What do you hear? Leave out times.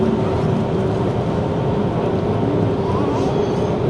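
Running noise of an Osaka Municipal Subway 66 series train at speed, heard from inside the carriage.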